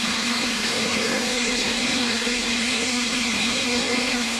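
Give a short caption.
Electric countertop blender running steadily at one constant pitch, puréeing grapes with water.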